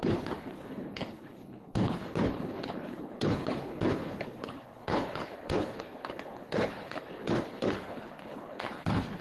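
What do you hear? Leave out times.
Fireworks display.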